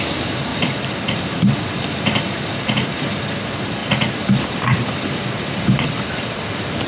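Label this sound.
computer keyboard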